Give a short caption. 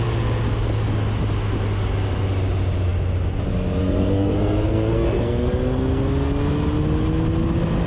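Motorcycle engine heard from the rider's seat on the move, with a steady rush of wind and road noise.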